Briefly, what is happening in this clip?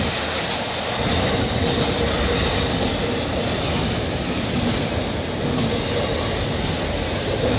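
Double-stack intermodal freight train's container well cars rolling past: a steady rumble of steel wheels on rail, with a thin high tone running through it.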